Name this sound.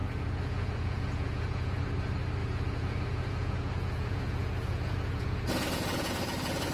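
air tool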